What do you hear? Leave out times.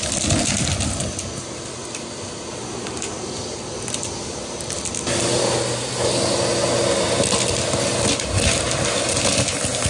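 Vacuum cleaner running as its nozzle sucks up small hard trinkets (buttons, beads, coins, game tiles), which rattle and clatter up the tube in dense clicks.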